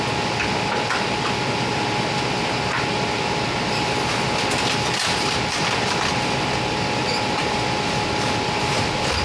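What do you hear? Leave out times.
Scattered metal clinks and knocks from hand work under a car, including the exhaust heat shield being moved.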